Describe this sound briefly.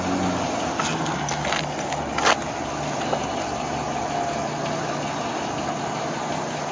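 Steady hum of an idling vehicle engine, with clothing rustling against a body camera and a few short clicks.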